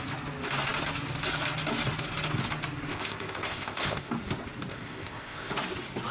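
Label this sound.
earthmoving machinery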